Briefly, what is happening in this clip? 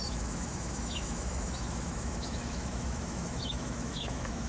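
Summer outdoor ambience: insects drone steadily at a high pitch, with short high chirps scattered through.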